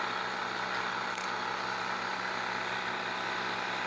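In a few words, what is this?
electric motor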